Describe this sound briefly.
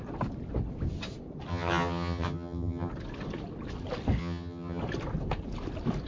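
Wind and water noise aboard a small boat while a snapper is played on rod and reel, with short bursts of fishing-reel noise as the fish runs and is wound in. A couple of sharp knocks.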